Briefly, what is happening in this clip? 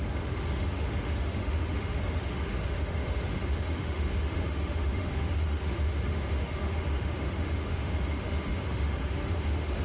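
Steady flight-deck noise of a Boeing 777 taxiing: a constant low rumble with a faint, steady high whine over it.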